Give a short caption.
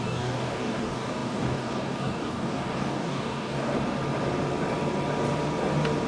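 Inside an EN57 electric multiple unit under way.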